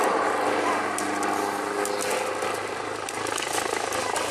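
Helicopter flying overhead: a steady engine drone with a faint regular rotor beat in the second half.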